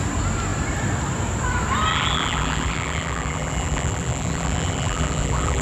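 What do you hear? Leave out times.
Outdoor ambience: a steady high-pitched insect drone, with scattered short bird chirps and a faint low rumble underneath.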